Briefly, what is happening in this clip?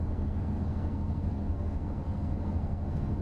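Isuzu Gala III coach's 12PE1 V12 diesel engine running as the bus travels, a steady low drone that holds an even pitch and level.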